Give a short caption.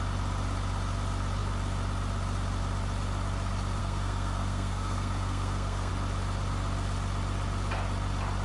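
Crane truck's engine running steadily.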